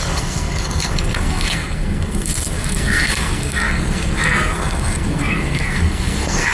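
Several short, high animal calls, repeated about every half second to a second from about three seconds in, over faint clicks and rustling.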